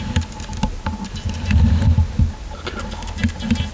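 Camera handling noise: soft rustling with scattered light clicks and dull low thumps as the camera is carried and moved.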